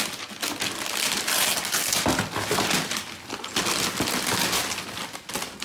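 Gift-wrap paper being torn and crumpled off a toy box in a quick run of crackling rips. There is a dull thump a little over two seconds in.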